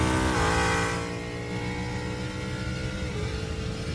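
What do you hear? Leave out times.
Car engine at full throttle in a roll race, heard from inside the cabin. The pitch climbs steadily.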